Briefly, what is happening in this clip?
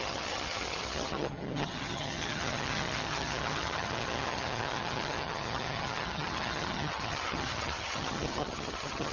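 Steady rush of floodwater pouring across a road and spraying up from the wheels of a 4x4 driving through it, with a low rumble of the vehicle and wind on the microphone that changes a few times.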